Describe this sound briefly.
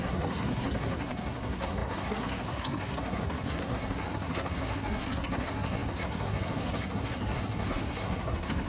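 A boat engine running steadily with a constant hum.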